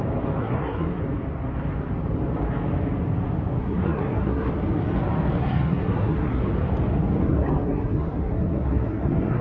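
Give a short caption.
Jet engines of a Sukhoi twin-engine fighter flying a display pass overhead, making a continuous loud jet noise.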